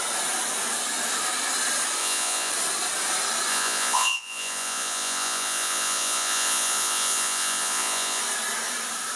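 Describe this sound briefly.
Steam tank engine (GNR Class N2 0-6-2T) hissing steam steadily.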